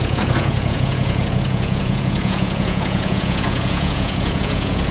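Six-cylinder engine of a 1932 Chevrolet fire truck idling steadily with a low hum, just after a start.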